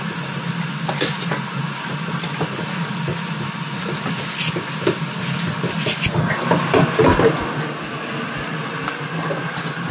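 Two dogs playing on a hardwood floor: scattered clicks and scuffles of paws over a steady hiss. A cluster of louder knocks and rustling comes about six and a half to seven and a half seconds in.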